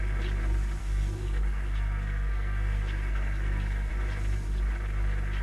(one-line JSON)
{"title": "remscheid: johann-sebastian-bach-straße - the city, the country & me: refrigerator", "date": "2014-03-27 22:55:00", "description": "inside a refrigerator\nthe city, the country & me: march 27, 2014", "latitude": "51.18", "longitude": "7.18", "altitude": "347", "timezone": "Europe/Berlin"}